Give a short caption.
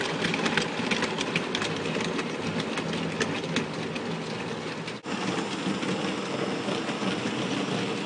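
Bachmann OO gauge model steam locomotive and its wagons running past close by on the layout's track: a steady motor hum with the wheels clicking over the rail joints and pointwork.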